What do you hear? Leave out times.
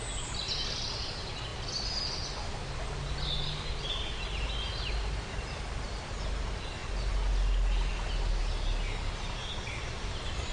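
Nature ambience of many small birds chirping and calling in short, overlapping phrases over a steady background hiss.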